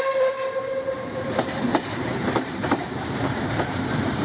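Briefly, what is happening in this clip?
MÁV class 424 steam locomotive pulling a train: running noise and steam hiss.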